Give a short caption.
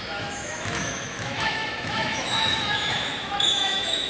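Basketball game in a large gym: a ball bouncing on the hardwood court amid players' and spectators' voices, with a few brief high squeaks, all echoing in the hall.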